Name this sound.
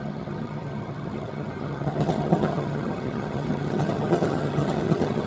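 train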